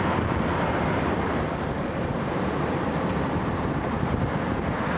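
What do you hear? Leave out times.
Diesel engines of asphalt paving machinery (paver, tipper truck, tandem rollers) running steadily, their pitch rising and falling as the machines work.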